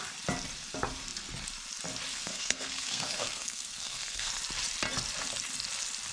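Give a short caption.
A few knife strokes on a wooden cutting board.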